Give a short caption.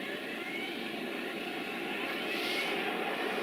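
Diesel-electric freight locomotive (CFR 060-DA / LDE2100, Sulzer engine) approaching from a distance, its engine a steady drone that grows gradually louder.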